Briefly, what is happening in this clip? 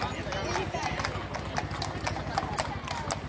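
Several horses' hooves clip-clopping at a walk on stone paving, over a crowd's chatter.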